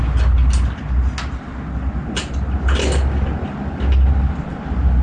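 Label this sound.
hand tool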